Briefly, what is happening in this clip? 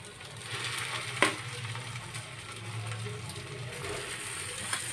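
Onion, cumin and green chillies frying softly in hot mustard oil in a kadhai as mashed potato is dropped in, with a steady faint sizzle.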